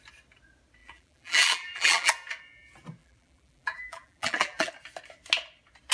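Metal caulking gun clanking and rattling as a tube of caulk is fitted into it: a series of sharp knocks in clusters, some with a brief metallic ring, the loudest near the end.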